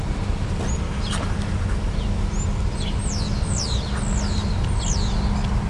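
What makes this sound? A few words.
bird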